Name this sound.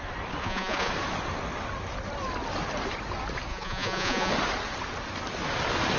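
ocean waves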